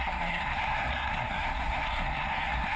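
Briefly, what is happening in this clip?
Light aircraft's piston engine and propeller running steadily at low power while the plane taxis.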